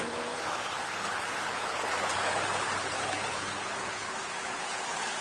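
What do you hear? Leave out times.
Street traffic: cars passing at moderate level.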